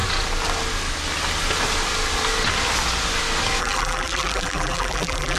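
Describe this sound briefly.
Car engine running at low speed while the tyres grind over a rough gravel and rock dirt track, with a few sharp knocks from stones or the suspension.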